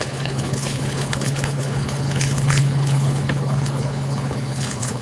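Chihuahua puppies mouthing and nosing plush toys on a fleece blanket: scattered small crackles and clicks, over a steady low hum that swells in the middle and stops near the end.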